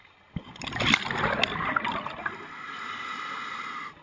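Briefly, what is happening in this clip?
Scuba regulator breathing heard underwater.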